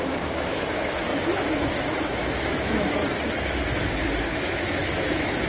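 Floodwater rushing across a paved street in a steady, even flow.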